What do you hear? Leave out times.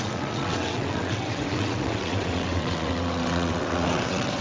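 A pack of vintage dirt-track race cars running at speed around the oval, their engine notes rising and falling as they pass.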